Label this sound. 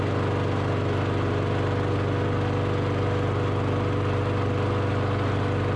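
lawn mower engine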